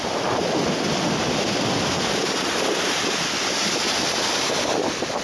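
Small waves washing up a sandy beach in a steady, uneven rush, with gusts of wind buffeting the microphone.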